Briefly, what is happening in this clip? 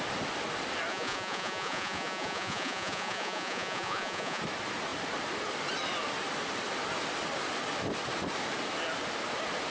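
Atlantic Ocean surf breaking and washing on a sandy beach: a steady, even rush of waves.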